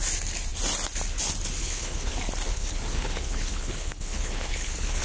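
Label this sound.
handling noise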